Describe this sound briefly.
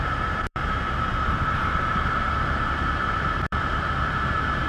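Multirotor drone's propellers and motors whining steadily over a hiss, the pitch holding level as it hovers.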